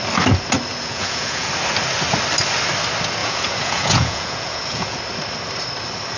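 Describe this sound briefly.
Rear seats of a car being folded down flat by hand: clicks and handling noises, with several loud thumps as the seat backs go down, over a steady hiss.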